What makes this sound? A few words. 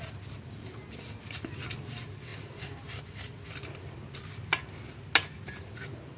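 rooster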